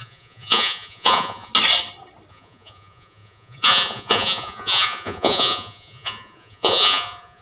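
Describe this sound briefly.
Spatula scraping and knocking against a steel wok as fried rice is scooped out onto a plate.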